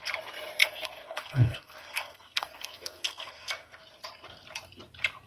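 Close-up chewing of meat: faint, irregular wet mouth clicks and smacks, several a second, with one short low hum about one and a half seconds in.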